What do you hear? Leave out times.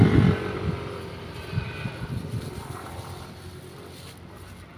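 A motor vehicle passing on the road.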